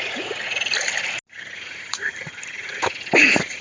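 Frogs calling faintly in short croaks along a reedy shore at night, with a few sharp clicks. The sound drops out for a moment about one and a half seconds in.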